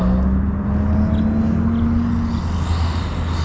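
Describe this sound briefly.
Arrma Fury 2WD short course RC truck running flat out on a top-speed run with its stock 2S LiPo battery.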